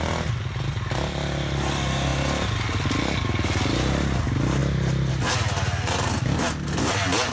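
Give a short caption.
Dirt bike engines revving up and down as riders pick their way over a rock bed.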